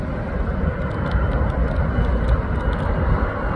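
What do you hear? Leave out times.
Jet engines of a grey military Airbus A330 tanker-transport on landing approach with gear down, a low rumble that grows steadily louder as it nears.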